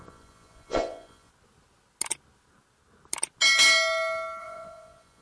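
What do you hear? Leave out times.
A few sharp knocks.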